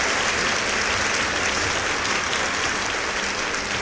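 Audience applause: dense, steady clapping that eases slightly in level toward the end.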